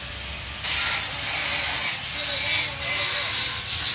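Handheld angle grinder working over the steel slats of a gate frame, a harsh grinding hiss that comes in repeated passes with short breaks, growing louder about a second in.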